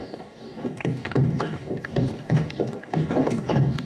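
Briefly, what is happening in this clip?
Hooves of a two-animal team clopping on a dirt track as they pull a wagon, mixed with the wagon's irregular knocking and rattling.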